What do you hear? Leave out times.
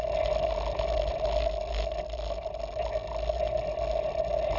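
Mountain bike riding on a dirt singletrack heard through a bike- or helmet-mounted action camera: a steady low rumble of wind and tyres on the trail with a constant hum, and light rattles and clicks from the bike over bumps.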